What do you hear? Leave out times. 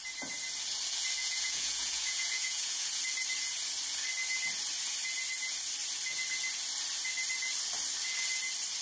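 Chicken tenders frying in hot oil in a cast-iron skillet, a steady sizzle as they are turned over with tongs.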